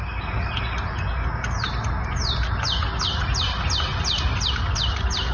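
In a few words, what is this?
bird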